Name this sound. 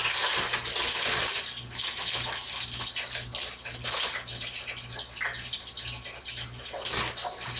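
plastic bag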